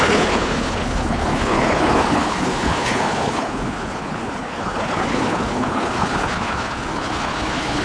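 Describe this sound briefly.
Road and engine noise heard from inside a moving car: a steady low rumble with traffic noise that swells and fades several times.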